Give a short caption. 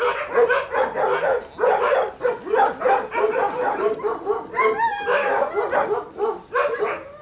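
A pack of dogs barking together, the barks overlapping in a dense, almost unbroken chorus with only brief lulls.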